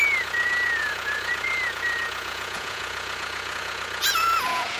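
Tractor engine idling with a steady knocking beat. A thin, wavering whistle-like tone runs over it for the first two seconds, and a short high call falls in pitch about four seconds in.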